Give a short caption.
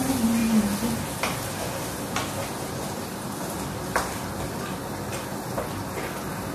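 Curry sauce sizzling and simmering in a nonstick pan on a gas burner while a wooden spatula stirs it.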